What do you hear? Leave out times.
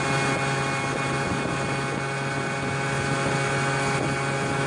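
Modified Piaggio Free 50 scooter's 50cc two-stroke engine at full throttle, holding a steady high-pitched drone that climbs slightly as the scooter accelerates to about 80 km/h.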